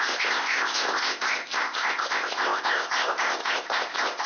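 Small audience applauding, many hands clapping in a dense, steady stream.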